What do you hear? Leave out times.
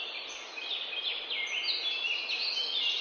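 Many small birds chirping and twittering at once in a dense, continuous chorus that swells and eases a few times, over a faint steady background hum.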